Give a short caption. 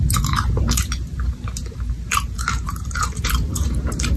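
A person chewing bites of a chicken tlayuda, its crisp toasted tortilla giving many small, irregular crunches and mouth clicks.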